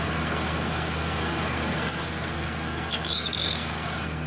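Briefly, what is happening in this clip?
Diesel tractor engine idling steadily.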